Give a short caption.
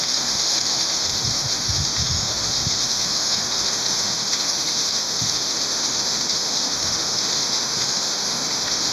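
Rain falling steadily on a street and pavement, an even hiss of drops.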